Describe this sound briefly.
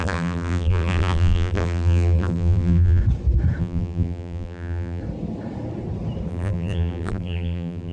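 A hiker's footsteps over a rocky outcrop: irregular boot steps and scuffs on rock.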